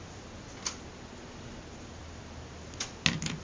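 Glass marbles clicking against each other and against a board made of PVC pipe sections as game pieces are handled and placed: one light click about half a second in, then a quick cluster of sharper clicks near the end.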